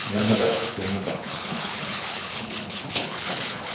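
Scattered sharp clicks of press photographers' camera shutters during a group photo, the loudest about three seconds in, over a steady room background noise. A man's voice calls out briefly at the start.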